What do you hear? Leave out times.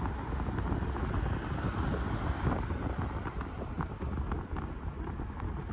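Car driving along a city street, heard from inside.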